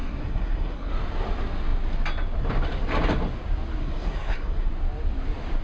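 Wind buffeting the microphone on a ship's balcony, a steady low rumble with the wash of the sea, and a couple of short clatters from the table being set, about two and three seconds in.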